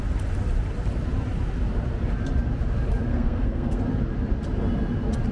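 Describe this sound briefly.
City street traffic: a steady low rumble of passing vehicles.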